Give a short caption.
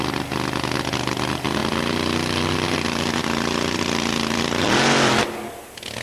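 Top alcohol funny car's supercharged, alcohol-burning V8 running at a steady idle, its pitch dipping briefly and coming back up a few times.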